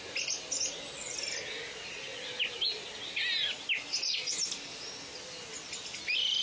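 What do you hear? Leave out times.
Several birds calling and chirping, with short whistled notes, rising sweeps and quick rattling trills scattered all through, over a steady background hiss.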